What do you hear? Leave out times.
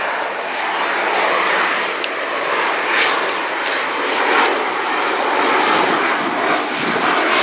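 Bombardier Dash 8 Q400 turboprop on approach, its engines and propellers droning as it passes low overhead.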